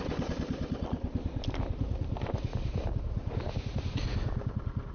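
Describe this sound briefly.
Power ice auger at work.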